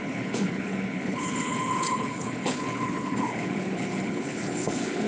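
Tunnel car wash machinery running with a steady mechanical hum as the cloth wash curtains work over a car. A faint thin whine comes in about a second in and drops to a lower pitch about halfway through, and there are a few sharp knocks.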